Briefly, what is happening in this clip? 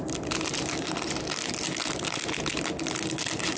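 Thin clear plastic bag crinkling as hands handle and open it to get at a cloth for cleaning glasses.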